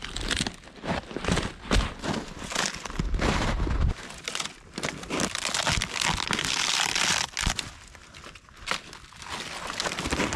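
Dry, brittle tumbleweed being grabbed and pulled apart by hand: an irregular crackling and crunching of thin dead twigs, with sharp snaps now and then. It is densest in the middle and thins out about three-quarters of the way through.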